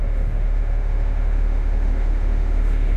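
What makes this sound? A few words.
truck engine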